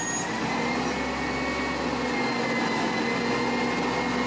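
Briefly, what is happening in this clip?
Automated side-loader recycling truck running its hydraulics.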